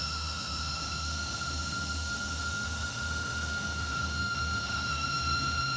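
DJI Avata cinewhoop's motors and ducted propellers whining steadily in slow flight, a little louder near the end.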